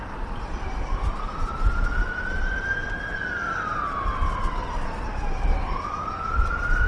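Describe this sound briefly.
Emergency-vehicle siren sounding a slow wail.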